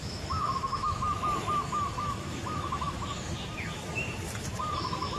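A wild bird calling in a quick run of short, even, hooting notes, repeated three times, the first run the longest, with fainter high chirps from other birds around it.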